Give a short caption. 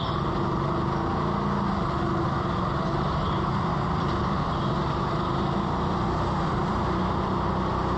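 Indoor rental go-kart running at speed, heard from on board: a steady, loud motor and rolling noise through the lap, with a few brief high-pitched squeals.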